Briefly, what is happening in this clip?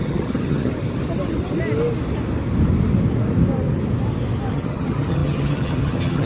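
Busy open-air ambience: a steady low rumble with scattered voices of people walking about.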